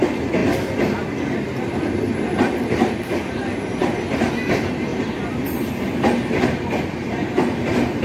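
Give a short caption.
LHB passenger coaches running past at speed: a steady rumble of steel wheels on the rails with many sharp clicks as the wheels cross rail joints.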